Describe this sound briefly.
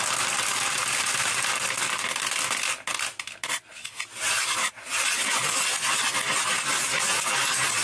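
Many glass marbles rolling and clattering down a sloped wooden marble-run board with carved hollows, a dense continuous rattle.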